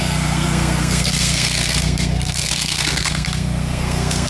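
Ground fireworks hissing in two spells, with sharp crackling pops between them, over a steady low hum.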